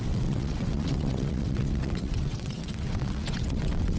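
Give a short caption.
Steady rain with a deep rumble of wind, loud and continuous, with scattered drops ticking through it.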